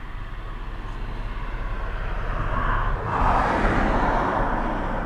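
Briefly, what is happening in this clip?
A car driving past on the road.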